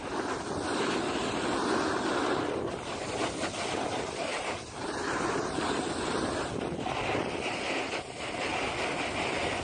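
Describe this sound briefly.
Skis hissing and scraping over snow during a downhill run, mixed with wind rushing over the phone's microphone.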